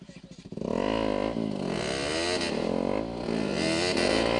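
Sports motorcycle engines, a Yamaha R15 among them, revving up and down again and again as the riders try to drive the bikes out of deep mud. A steady engine idle is heard first, then the revving comes in loudly about a second in.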